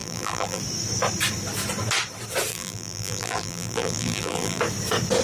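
Black plastic welding hand shield being handled and its handle fitted: a string of irregular plastic clicks and knocks, two of them louder, about one and a half seconds in and near the end. A steady high hiss runs underneath.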